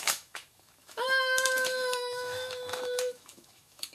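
A long, level "uhhh" of hesitation, a single held vowel lasting about two seconds, with a few short clicks and rustles of snack packaging being handled just before it.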